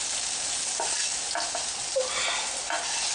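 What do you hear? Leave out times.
Shrimp sizzling in hot oil in a frying pan, a steady sizzle, with a few sharp clicks of a utensil against the pan as the shrimp are lifted out.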